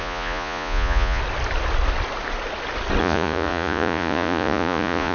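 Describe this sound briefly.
Rushing floodwater.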